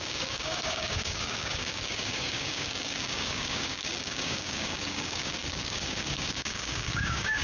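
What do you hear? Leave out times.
Pork sizzling and crackling on a wire grill over charcoal as it is basted.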